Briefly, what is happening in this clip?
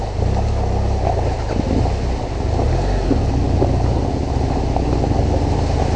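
Big adventure motorcycle's engine running as the bike is ridden, throttle rising and easing, with a steady low rumble.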